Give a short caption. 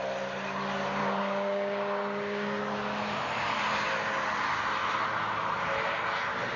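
Car engines running hard on a racetrack as cars pass one after another, the engine notes rising and falling through throttle and gear changes.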